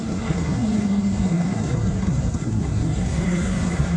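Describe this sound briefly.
Onboard sound of a racing kart engine under full throttle.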